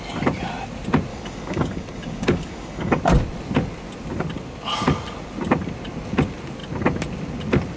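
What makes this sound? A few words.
car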